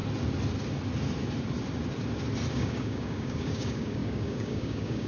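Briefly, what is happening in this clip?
Steady low rumble of engine and road noise inside a moving minibus.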